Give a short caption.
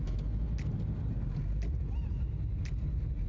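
Car engine and road rumble heard from inside the cabin while driving, low and steady.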